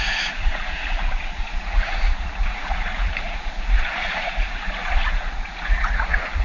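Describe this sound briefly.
Shallow seawater sloshing and splashing unevenly as someone wades through it, with frequent short low thumps on the microphone.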